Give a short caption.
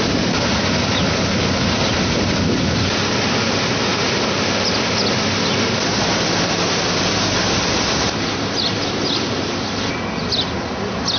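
Fountain water splashing in a steady rush.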